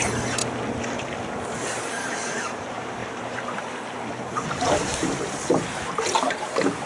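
Water and wind around a small boat with a low steady hum, then a run of scattered knocks from about five seconds in.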